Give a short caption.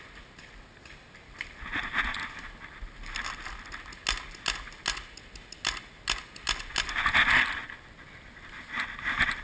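Rustling and crunching through dry leaf litter.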